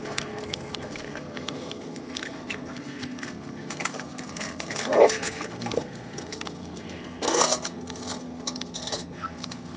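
Beagle puppies nosing and feeding in a stainless steel dog bowl, the metal bowl clinking and scraping on concrete with many quick clicks, a few of them louder.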